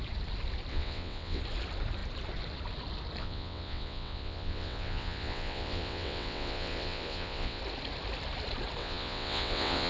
烏石鼻, Taiwan - Waves and Rock
Thunder, Waves, Rock
Taitung County, Taiwan, 8 September 2014, 15:06